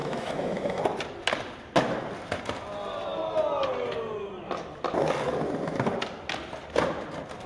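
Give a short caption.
Skateboard rolling on smooth stone and concrete, with repeated sharp pops, clacks and landings of the board as tricks are tried on a ledge.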